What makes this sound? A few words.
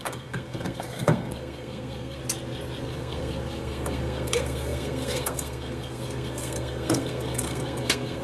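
tongs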